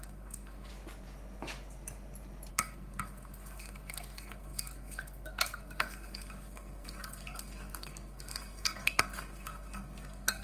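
Metal fork clicking and scraping against a bowl while beating an egg into a thick marinade paste, with irregular taps that come thicker near the end.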